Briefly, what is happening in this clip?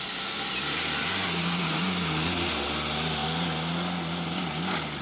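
Suzuki SJ off-roader's engine revving hard as it pulls away.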